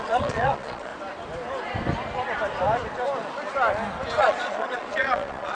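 Distant shouts and calls of footballers across the pitch, several voices overlapping, with a few low thumps.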